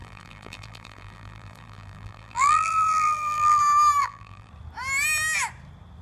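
A young child squealing twice in high-pitched cries: the first is held steady for nearly two seconds about halfway through, the second is shorter, rising then falling in pitch, near the end.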